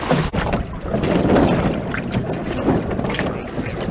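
Water splashing and rushing along the hulls of a Viper sailing catamaran under way, with wind buffeting the onboard camera's microphone. The splashing comes and goes irregularly.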